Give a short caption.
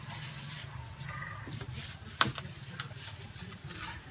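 Plastic-covered hands peeling the skin off taro stalks: scattered rustles and short crisp snaps.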